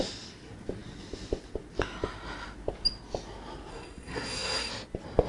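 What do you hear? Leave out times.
Marker pen writing on a whiteboard: a series of short scratchy strokes with brief high squeaks and light taps of the tip.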